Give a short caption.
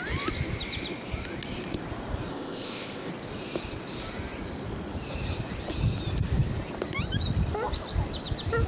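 Outdoor ambience: a steady high-pitched hiss.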